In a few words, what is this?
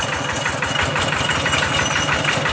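motorcycle engine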